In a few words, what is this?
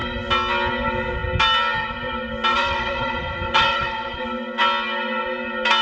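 church bell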